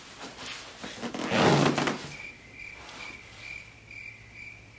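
Clothes rustling and a soft thud as a person sits down on a cushioned seat. After that, a faint high chirp repeats about three times a second over a low steady hum.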